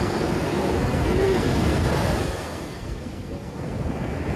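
Ocean surf breaking and washing up a sandy beach, with wind buffeting the microphone. The wash is loudest in the first half, falls away about two and a half seconds in, then starts building again.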